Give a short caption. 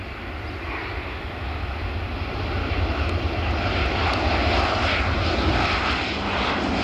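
Bombardier CRJ regional jet's two rear-mounted turbofan engines during the landing rollout.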